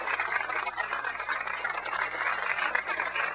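Crowd murmur: many voices at once, with scattered light clicks and knocks.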